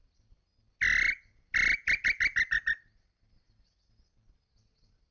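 Loud bird call close to the microphone: one long note, then a quick run of about eight short notes that fall slightly in pitch. Faint insects trill steadily behind it.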